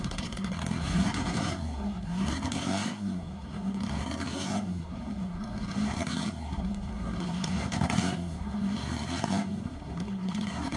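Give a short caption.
Vintage open-wheel racing car's engine being warmed up.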